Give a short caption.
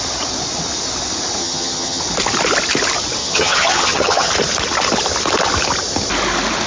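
Shallow river riffle running around wading legs: a steady rush of flowing water.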